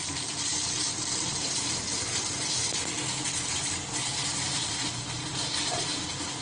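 Water boiling in a steel pot with mint leaves and ginger pieces, a steady bubbling hiss, with one faint click about two and a half seconds in.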